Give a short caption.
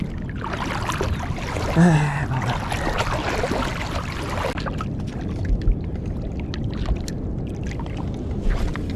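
Steady rumble of wind buffeting the microphone over shallow sea water lapping around a wader's legs.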